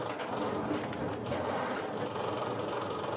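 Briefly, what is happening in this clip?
Motor-driven log splitter running steadily.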